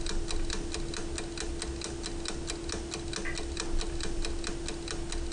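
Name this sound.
ticking sound effect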